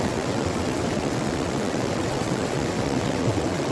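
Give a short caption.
Mountain stream spilling over boulders in several small cascades: steady rushing water.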